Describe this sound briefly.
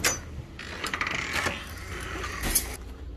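A bunch of keys jangling.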